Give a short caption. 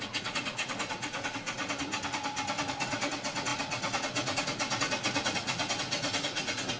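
Miniature 12¼-inch gauge steam locomotive working a passenger train.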